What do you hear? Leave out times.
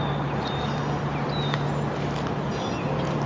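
Many small birds chirping and whistling in short, rising and falling calls, over a steady low hum of road traffic.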